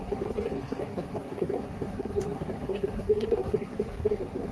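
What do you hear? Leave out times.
Steady sound of running or bubbling water over a low hum, with scattered faint ticks.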